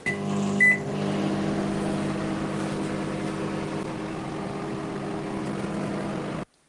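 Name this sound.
microwave oven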